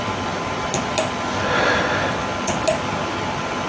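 Four computer mouse clicks in two quick pairs, about a second and a half apart, over near silence.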